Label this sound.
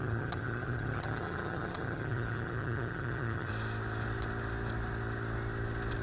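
outboard motor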